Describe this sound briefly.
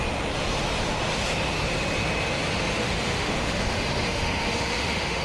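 Airbus ACJ319's IAE V2500 turbofan engines running steadily at low power as the jet taxis close by: a constant jet noise with several thin, high-pitched whining tones from the fans, some drifting slowly in pitch.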